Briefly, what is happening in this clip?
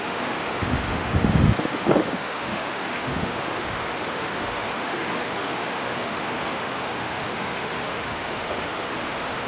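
Steady rain falling, an even hiss of drops on surfaces.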